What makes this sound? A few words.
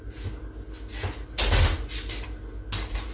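cupboard door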